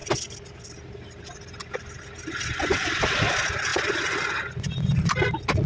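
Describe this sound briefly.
Hands handling a phone frame and a replacement touch screen on a workbench: light taps and clicks.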